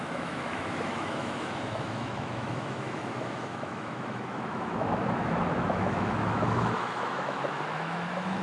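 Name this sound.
fire truck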